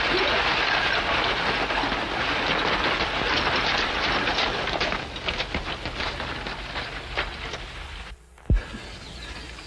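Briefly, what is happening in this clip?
Several horses' hooves clattering over rocky, brushy ground: a dense run of irregular knocks over a steady hiss.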